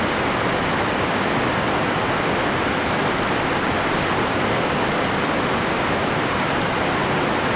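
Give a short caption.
Rapids of the Piteå river rushing steadily.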